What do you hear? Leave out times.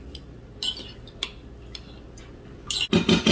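Metal spoon scraping and clinking against the inside of a glass mason jar while scooping out vinegar-soaked herbs: a few scattered light clinks.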